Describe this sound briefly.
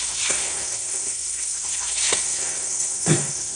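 Kitchen tap running in a steady stream into a basin of water while raw chicken is rinsed by hand, with a few splashes and sloshes as the pieces are handled in the water.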